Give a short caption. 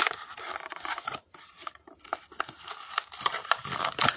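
Hot Wheels blister pack being torn open by hand: the clear plastic bubble crinkles and crackles and the cardboard backing tears as the die-cast truck is worked out.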